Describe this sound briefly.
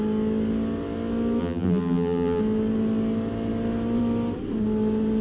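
Datsun 510 race car's engine heard from inside the cockpit, running hard in fifth gear under full throttle, its note climbing slowly as speed builds. The note dips briefly a few times along the way.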